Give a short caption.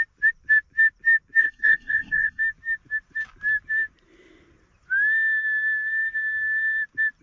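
A man whistling one steady high note in several phrases.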